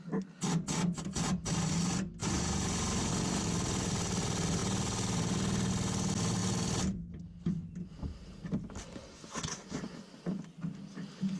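Air-powered wrench driving the nut on a truck's sway bar end link: a few short bursts, then one run of about four and a half seconds that gets louder near its end and cuts off suddenly. Light knocks of tools on metal follow.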